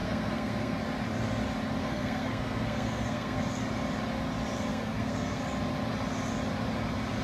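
A steady mechanical drone: an even hiss over a low hum.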